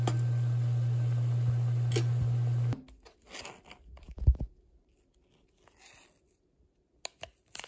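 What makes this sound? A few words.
appliance hum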